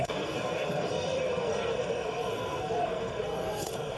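Steady ballpark crowd background. Near the end comes a single sharp pop: a splitter smacking into the catcher's mitt as the batter swings through it for strike three.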